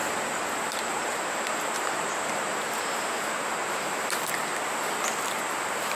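Outdoor ambience: a steady hiss with a thin, high, unbroken drone, and a few faint sharp clicks, the sharpest about four seconds in.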